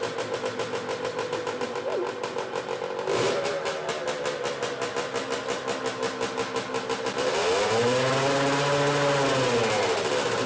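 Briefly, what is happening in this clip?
Derbi Senda dirt bike engine doing a burnout.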